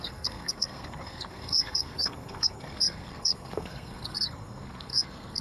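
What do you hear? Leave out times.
Outdoor ambience at a pond: a wild animal chirps in a quick, irregular run of short, high notes.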